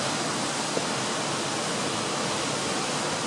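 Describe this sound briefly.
Siklawa waterfall, a tall mountain cascade, pouring down a rock face with a steady, even rush of water.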